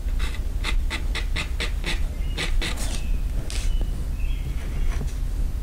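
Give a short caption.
Fine-tip Sharpie pen scratching short, sketchy ink strokes across textured watercolour paper.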